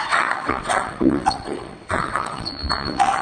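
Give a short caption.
Table tennis rally: the ball clicks sharply off bats and table in quick, irregular succession.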